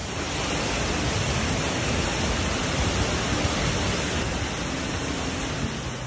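Muddy floodwater pouring in a torrent over rocky ledges: a loud, steady rush of water.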